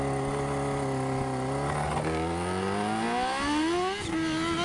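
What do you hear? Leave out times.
A Kawasaki Ninja H2's supercharged inline-four is blipped several times.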